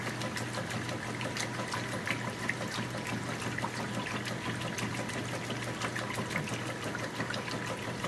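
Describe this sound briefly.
KitchenAid top-loading washing machine in its agitate cycle, the agitator churning clothes through the water with steady sloshing. Under it runs a steady hum from the frequency converter that powers the machine.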